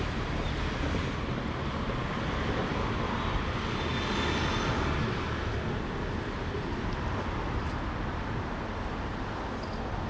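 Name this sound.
traffic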